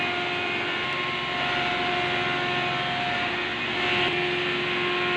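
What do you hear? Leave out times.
Sawdust-making machine running steadily as it grinds wood into sawdust: a constant mechanical hum of unchanging pitch over a loud rushing noise.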